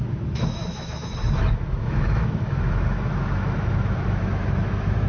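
Cummins 8.3-liter inline-six diesel in a Ford Aeromax truck being started: the starter cranks with a high whine for about a second, then the engine catches and settles into a steady low idle.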